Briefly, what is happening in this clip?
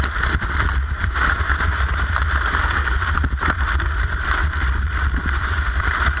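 Steady rushing noise of a cross-country ski gliding fast over a groomed snow track, heard through a camera mounted on the ski, with wind buffeting the microphone.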